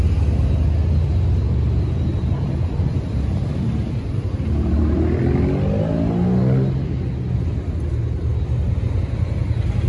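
Car engine running with a steady low rumble, revving up once about halfway through.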